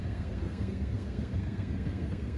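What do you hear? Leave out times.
Freight train's covered hopper cars rolling past close by: steady rumble and clatter of steel wheels on the rails.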